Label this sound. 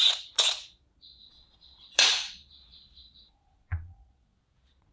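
vegetable peeler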